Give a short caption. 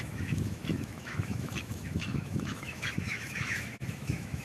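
Flock of mallards quacking and chattering in scattered bursts as they feed.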